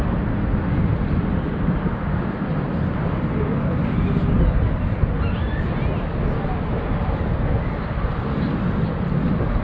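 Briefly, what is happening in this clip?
Steady low rumble of wind buffeting an action camera's microphone out on open water.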